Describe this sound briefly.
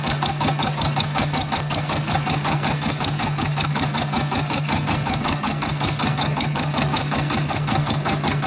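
A small fishing boat's engine running steadily, with a fast, even chugging rhythm and a strong low hum.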